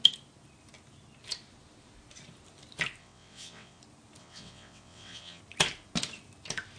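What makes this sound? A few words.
slime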